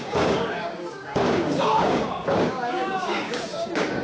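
A few sharp thuds on a wrestling ring's canvas, spread about a second apart, with voices shouting over them.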